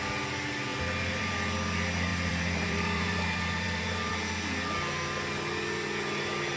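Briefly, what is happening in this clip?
Levoit LVAC-200 cordless stick vacuum cleaner running: a steady motor whine with a rush of air.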